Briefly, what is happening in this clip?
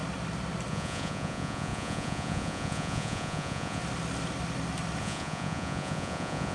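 Diesel engine of a Liebherr A904C wheeled excavator running steadily.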